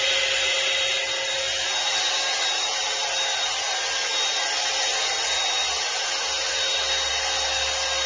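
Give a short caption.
A 1000W hot-air brush dryer blowing steadily, its small motor running with a high whine over the rush of air.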